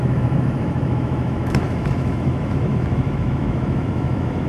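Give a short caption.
Steady engine drone and road noise inside a semi truck's cab while cruising, with a low hum and a faint steady whine.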